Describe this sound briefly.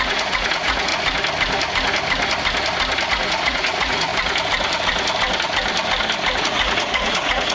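1918 Lister P type 6 hp single-cylinder stationary engine running steadily, with an even, fast beat of firing strokes.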